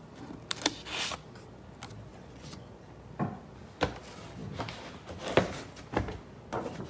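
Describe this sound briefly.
Scissors cutting paper by hand, with the paper rustling as it is turned: irregular short snips and rustles.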